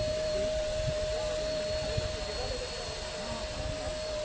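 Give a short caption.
Electric disinfectant sprayer running steadily: a constant motor hum with an even hiss of spray.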